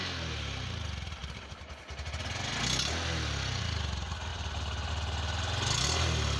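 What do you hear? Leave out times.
Honda SP125 motorcycle's 125 cc single-cylinder engine running at idle through its stock silencer.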